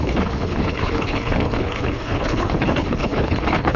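Steady wind rush on the microphone mixed with low road rumble from an MS Energy X10 electric scooter riding along at speed.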